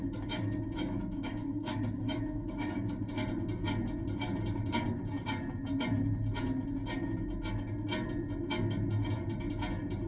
Kos, Greece, flag pole contact
contact microphones on the flag pole of Kos castle